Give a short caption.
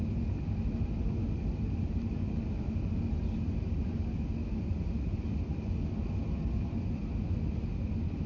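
Steady low rumble of an Airbus A380's engines and airflow heard inside the cabin during the descent to land.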